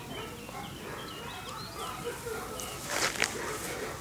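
Small birds chirping, with short high calls scattered throughout. A brief rustling noise a little after three seconds is the loudest thing, as the puppy moves on the blanket.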